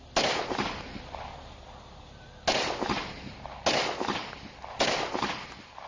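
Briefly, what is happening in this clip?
Four shots from a Beretta 92FS-pattern 9 mm pistol.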